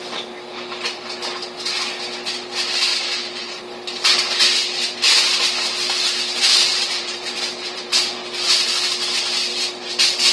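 Food and packaging being handled in a kitchen: a run of rustles and knocks, the sharpest about four, five and six seconds in and again near the end, over a steady low hum.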